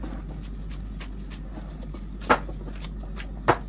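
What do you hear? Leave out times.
Gloved hands working a risen yeast dough in a glass bowl: soft rustling and small clicks of glove and dough.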